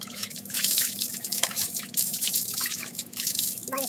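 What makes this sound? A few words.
splashing water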